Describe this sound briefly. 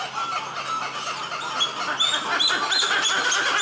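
Monkeys chattering in the tree canopy.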